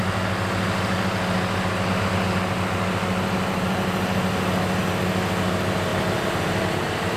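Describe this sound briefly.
Steiger Tiger III ST-450's Cummins KTA-1150 turbocharged six-cylinder diesel running steadily under load as the tractor pulls a tillage implement.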